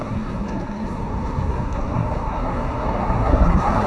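Road traffic on the bridge: a steady low rumble, with a car passing close by and growing louder near the end.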